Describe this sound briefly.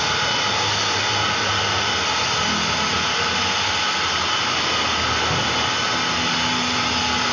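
Electric rotary car polisher running steadily, its spinning pad working over a car's painted door panel.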